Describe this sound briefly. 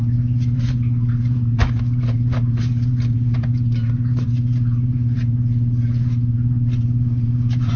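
Galvanized sheet-metal vent pipe fittings being handled, with the swivel joints of an adjustable elbow turned to change its angle: light metallic scraping and clicking, with three sharper clacks. A steady low hum runs underneath.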